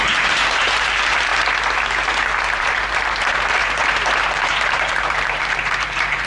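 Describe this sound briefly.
Theatre audience applauding: a few scattered claps.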